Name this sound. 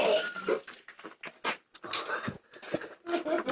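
human voice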